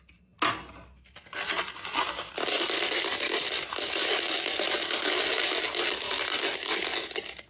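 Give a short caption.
Small hard candies (Reese's Pieces, Mike and Ike, Nerds) poured out of cardboard boxes, rattling down onto plastic eggs in a toilet bowl. Several long pours with short pauses between them.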